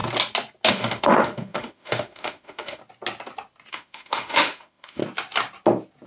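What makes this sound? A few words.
handling noise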